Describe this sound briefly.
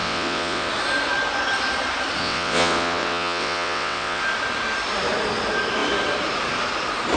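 Electric 1:10-scale Tamiya TT01E RC trucks racing round a track, their motors whining and changing pitch as they speed up and slow down.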